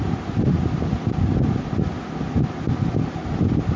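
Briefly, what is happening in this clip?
Moving air buffeting the microphone: an uneven, fluttering low rumble with no steady rhythm, typical of a fan's air stream hitting a phone microphone.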